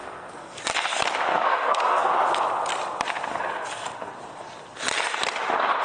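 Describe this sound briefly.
Hockey pucks shot at a goalie on an ice rink: sharp cracks of stick on puck and puck off the pads.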